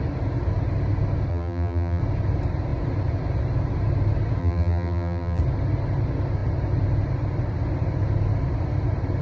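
Steady low rumble of a car heard from inside its cabin, with a faint click about five and a half seconds in.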